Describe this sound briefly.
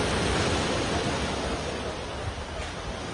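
Wind buffeting the microphone.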